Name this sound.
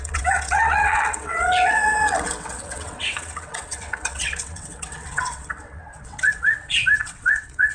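rooster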